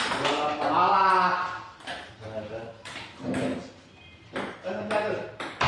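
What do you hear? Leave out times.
Table tennis ball clicking off the paddles and bouncing on the table in quick rallies, a run of sharp clicks.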